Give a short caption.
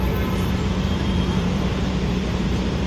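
Steady low rumble of background noise with a constant low hum, like traffic or an engine running, unchanging throughout.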